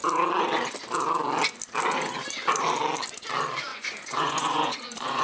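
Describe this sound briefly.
Shetland Sheepdog puppy growling in a string of short growls, one after another, while tugging on a toy. This is play growling during tug-of-war.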